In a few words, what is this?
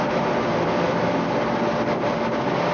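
machine hum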